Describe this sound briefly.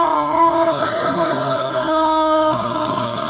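Fire truck siren sounding one long tone that slowly falls in pitch.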